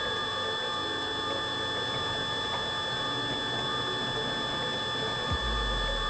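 Kawata Super Mixer 'Piccolo' running empty at a steady speed, its motor and spinning agitator shaft giving a steady mechanical whine of several held tones.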